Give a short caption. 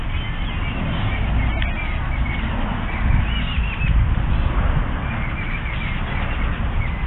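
Outdoor ambience of many small birds chirping and twittering over a low rumble.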